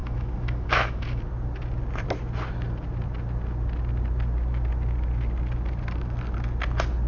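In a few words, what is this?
scissors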